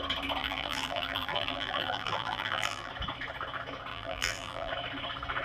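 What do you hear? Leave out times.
Mahindra Thar CRDe's four-cylinder diesel engine idling steadily, with a few short sharp sounds over it.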